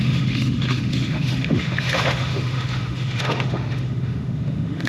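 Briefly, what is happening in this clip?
Water splashing and sloshing at the side of a fishing boat over a steady low hum.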